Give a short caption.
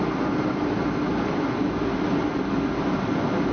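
Steady cabin noise of an airliner taxiing: engine and air-conditioning hum forming one even drone with a few steady tones in it.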